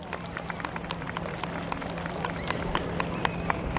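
Scattered hand clapping from an audience, irregular sharp claps that grow slightly louder, with a few brief voices among them.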